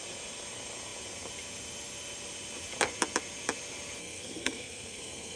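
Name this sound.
camcorder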